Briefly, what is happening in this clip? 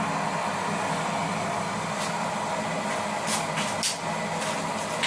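KitchenAid electric kettle heating water, making a steady noise.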